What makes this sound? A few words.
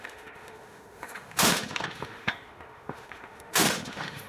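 rifle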